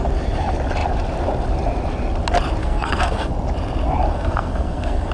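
Wind rumbling on the microphone over bay water lapping against shoreline rocks, with a few light clicks and taps about halfway through.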